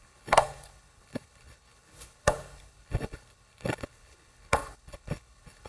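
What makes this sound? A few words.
snap fastener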